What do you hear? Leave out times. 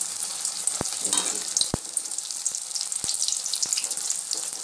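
Stuffed kakrol (spiny gourd) sizzling steadily as it shallow-fries in oil in a steel pan. A few sharp clicks come from the spatula against the pan as the pieces are turned.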